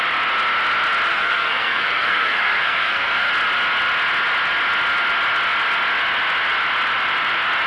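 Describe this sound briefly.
Toyota GT86 driving at speed, heard through a camera mounted low on the car: a loud, steady rush of wind and tyre noise, with a faint note that rises and falls gently.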